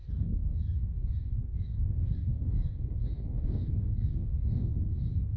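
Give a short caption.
Spinning reel being cranked to retrieve a lure.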